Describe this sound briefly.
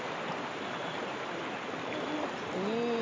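Steady rush of river water flowing around the rock.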